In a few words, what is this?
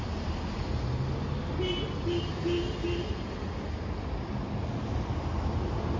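traffic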